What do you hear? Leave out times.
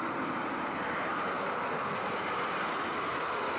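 Twin-engine jet airliners climbing out after takeoff: a loud, steady rush of jet engine noise with a thin whine that slides down in pitch as the jet passes.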